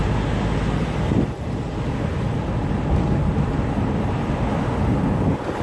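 Car driving along a road, heard from inside the cabin: steady low road and engine noise with wind buffeting the microphone.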